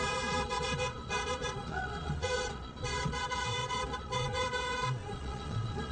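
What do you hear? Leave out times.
Car horns honking in long, held blasts with brief breaks, the celebratory honking of a wedding convoy, with traffic noise underneath.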